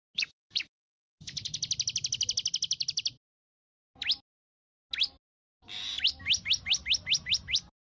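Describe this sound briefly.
Common tailorbird singing.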